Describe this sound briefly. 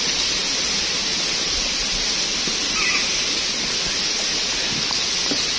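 Steady wash of running water in a small stream.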